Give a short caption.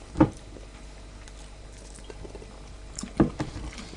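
Chewing and biting into crunchy pide flatbread, heard as a few short crunches and clicks.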